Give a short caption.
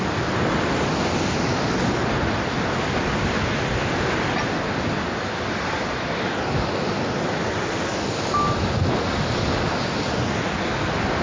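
Steady rushing outdoor noise, even throughout.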